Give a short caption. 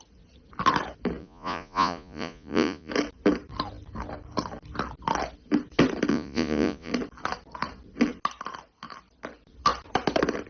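Close-up chewing of chalk: rapid, crisp crunches from the mouth.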